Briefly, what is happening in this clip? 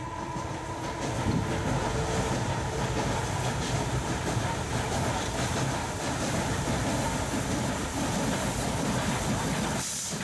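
Steam locomotive 1309, a 2-6-6-2 articulated Mallet, working a passenger train with a loud, heavy exhaust.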